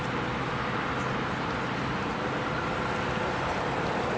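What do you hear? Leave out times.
Motorboat engine running steadily.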